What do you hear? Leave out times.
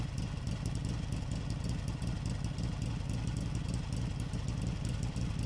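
1971 Harley-Davidson XLH Sportster's Ironhead V-twin idling steadily and loudly, its even, rapid firing pulses heavy in the low end. The owner believes the engine has higher-than-stock compression and more aggressive cams.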